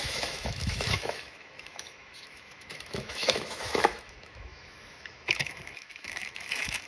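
Unpacking noises: plastic packaging rustling and crinkling, with irregular small knocks and clicks as a new spinning reel is handled.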